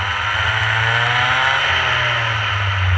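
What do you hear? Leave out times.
Rotax Mini Max kart's 125 cc two-stroke single-cylinder engine running hard on track. Its pitch climbs as the kart accelerates and drops away as it slows for corners, again and again.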